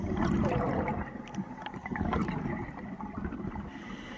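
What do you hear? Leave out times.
Scuba diver breathing through a regulator underwater.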